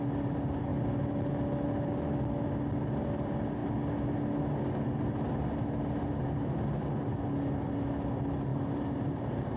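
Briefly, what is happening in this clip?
Chevrolet Camaro SS 1LE's 6.2-litre V8 heard from inside the cabin, pulling steadily at part throttle in fourth gear with road and wind noise.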